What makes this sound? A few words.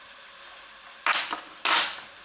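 spoon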